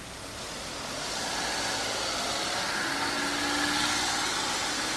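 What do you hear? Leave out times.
Kawasaki Vulcan 400 Classic's V-twin engine idling steadily.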